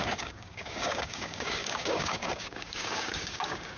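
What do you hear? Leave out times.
Scattered clicks, knocks and rustling as a camera is handled and settled in place in a truck's engine bay, with the engine not running.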